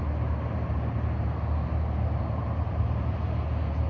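Steady low rumble of idling vehicle engines, with a faint hiss of traffic above it.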